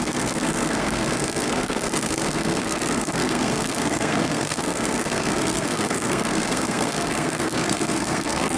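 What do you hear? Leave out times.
A thin stream of hot water poured steadily from a drip kettle onto coffee grounds in a paper filter cone, making an even, unbroken splashing: the extraction pour of a hand drip.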